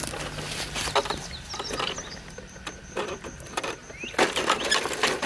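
Irregular rustling and crackling of dry leaves and brush underfoot and by hand, coming in several short clusters with the loudest near the end.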